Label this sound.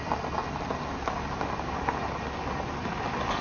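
jet engine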